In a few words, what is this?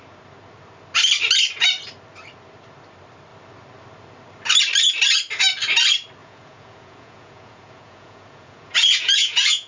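parrot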